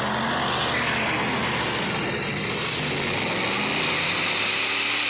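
Car engine held at high revs, loud and steady, its pitch wavering a little, with a steady high hiss over it.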